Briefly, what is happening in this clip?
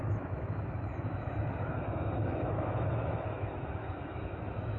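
Iberia Airbus A330 jet airliner on final approach with landing gear down, its engine noise growing steadily louder as it comes in low and passes overhead.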